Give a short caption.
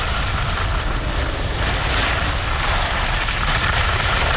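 Wind rushing over the body-worn camera's microphone while skiing downhill.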